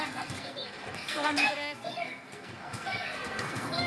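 Children's voices, high-pitched calls and chatter overlapping throughout, the hubbub of kids at play.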